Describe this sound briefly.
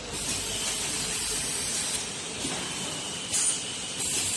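DB-51/62 plastic thermoforming machine cycling.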